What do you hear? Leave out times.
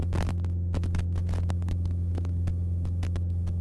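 Mooney M20C's four-cylinder Lycoming engine and propeller droning at full takeoff power, heard from inside the cabin, its pitch steady during the takeoff roll.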